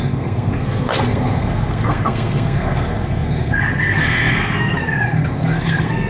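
A rooster crows once, beginning a little under four seconds in and lasting close to three seconds, over a steady low background rumble. A single sharp click comes about a second in.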